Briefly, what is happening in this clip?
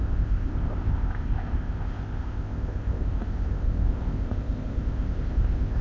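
City road traffic: a steady low rumble of passing cars and buses, with no single sound standing out.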